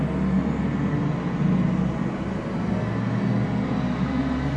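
Edited-in background soundtrack: a steady low rumbling drone that sounds engine-like, with no speech.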